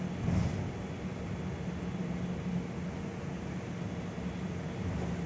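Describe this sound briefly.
Interior of a Gillig low-floor city bus under way: a steady low engine drone over road and tyre noise.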